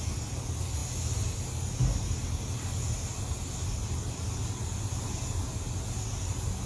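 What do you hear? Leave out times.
Aerosol spray-paint can hissing steadily as paint is sprayed through stencils, over a low background rumble.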